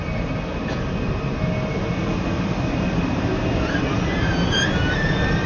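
Talgo 250 "Afrosiyob" high-speed train pulling into the station platform, a loud steady rumble. Brief high squeals come about three and a half to four and a half seconds in as it slows.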